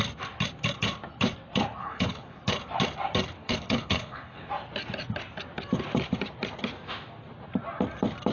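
A wire whisk clicking and scraping against a stainless steel bowl while whisking cream cheese and cream, a quick uneven run of clicks that thins out for a moment in the middle.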